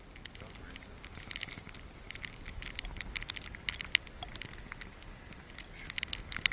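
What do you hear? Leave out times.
Irregular crackling and rustling right at the microphone of a helmet-mounted camera in its housing as the wearer moves about.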